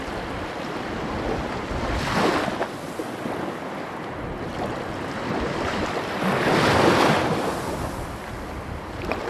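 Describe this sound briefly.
Ocean surf.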